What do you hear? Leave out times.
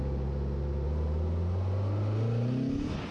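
Toyota 3S-GTE turbocharged four-cylinder revving.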